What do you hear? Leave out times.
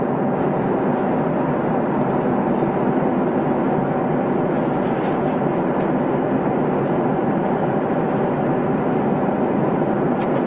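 Steady cabin noise inside a Boeing 737-800 airliner in flight: a constant rush of air blended with the drone of its CFM56 turbofan engines, unchanging throughout.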